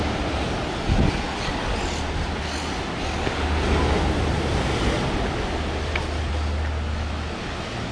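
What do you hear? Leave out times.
Wind buffeting the microphone in uneven low rumbles, over a steady outdoor wash of noise.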